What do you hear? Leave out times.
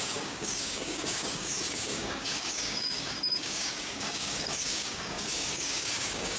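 Multi-station pneumatic machine for gas-spring bed lift supports.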